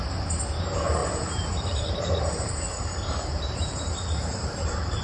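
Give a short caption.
Steady, high-pitched insect trill over a constant low rumble.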